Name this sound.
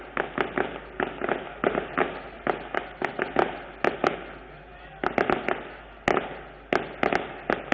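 firecrackers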